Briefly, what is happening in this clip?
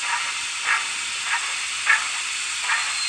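Recorded steam-locomotive sound from a Wheeltappers DCC sound file, played through the Bachmann Webb Coal Tank model's small sugarcube speaker.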